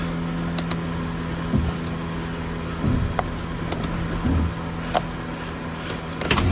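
Small car engine of an open-cage Ford Ka buggy running steadily at low revs, with a few short knocks and rattles from the body on a rough dirt track. Near the end the engine revs up sharply and gets much louder.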